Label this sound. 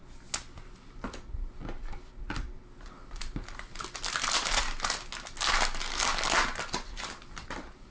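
plastic wrapper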